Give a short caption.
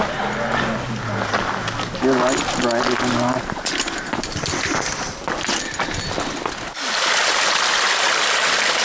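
Footsteps on a rocky trail.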